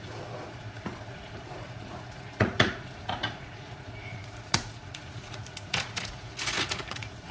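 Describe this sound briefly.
A wooden spoon stirring thickening sweet and sour sauce as it simmers in a frying pan, with scattered scrapes and knocks against the pan, over a steady low hum.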